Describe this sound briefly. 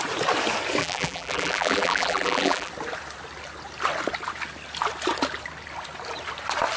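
Bare feet wading and splashing through a shallow rocky stream, the water sloshing in uneven bursts over a steady trickle.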